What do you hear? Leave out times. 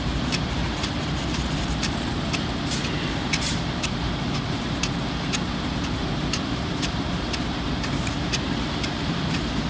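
Colored pencils scratching on coloring-book paper as steady soft strokes, with scattered light ticks throughout and a low steady hum underneath.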